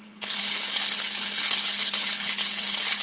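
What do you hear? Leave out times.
Electric arc welding on steel: two long spells of arc hiss.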